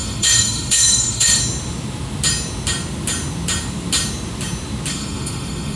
Mid-Town Belvedere, Baltimore, MD, USA - Metal Forging
Recorded in the outdoor metalworking area behind Station building where blacksmithing was taking place. You can hear the tinging of hammer on anvil as well as the drone of various machinery outside the building.